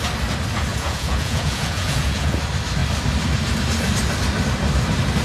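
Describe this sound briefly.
Freight train boxcars rolling past close by: a steady rumble of steel wheels on rail with a faint clickety-clack over the rail joints, growing slightly louder.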